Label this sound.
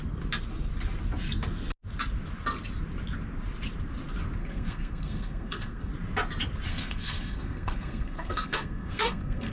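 clicks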